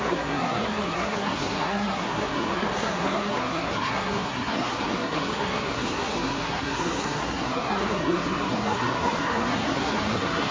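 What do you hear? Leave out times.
Taiwan High Speed Rail 700T train pulling out of an underground platform and picking up speed: a steady rumble of wheels and motors with a faint hum that grows gradually louder.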